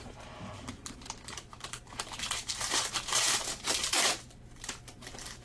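Foil wrapper of a trading-card pack crinkling as it is torn open by hand, the crackle building and peaking in one loud rip a little after three and a half seconds in.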